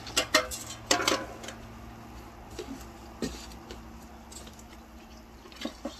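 Plastic jerry can knocking and clunking as its spout is worked in the engine's fuel tank and the can is tipped up and lifted away: a cluster of sharp knocks in the first second and a half, a few single clunks later, over a low steady rumble.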